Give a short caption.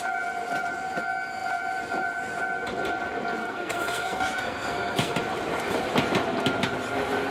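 Level-crossing warning bell ringing steadily while an electric train passes.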